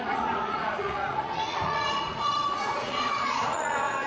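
Indistinct talk and chatter from adults and a young child, with one low thump about two seconds in.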